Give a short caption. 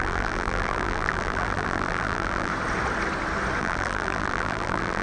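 Steady rushing of river water flowing past the bank, with a low rumble underneath.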